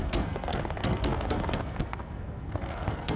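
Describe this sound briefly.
Fireworks finale barrage: aerial shells bursting in rapid, overlapping succession, a constant run of booms and sharp cracks over a deep rumble.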